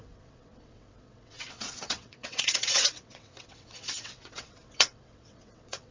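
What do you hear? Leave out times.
Wide kalguksu noodles in thick black bean sauce being stirred and tossed in a large basin with chopsticks and a spoon: soft wet squelching with scattered clicks of utensils against the bowl.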